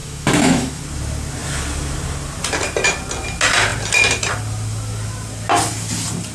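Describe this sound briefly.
Kitchen clatter at a cooking pot: a glass pot lid is handled and set back on, and a quick run of sharp knocks comes as a wooden utensil scrapes peeled garlic and shallots off a wooden cutting board into the pot.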